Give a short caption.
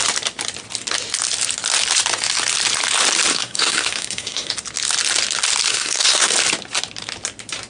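Panini Prizm basketball card pack wrappers crinkling and tearing as they are opened by hand, in irregular bursts of rustling.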